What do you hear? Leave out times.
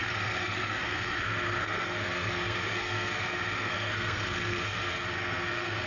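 Honda ATC 250R three-wheeler's two-stroke single-cylinder engine running steadily under way.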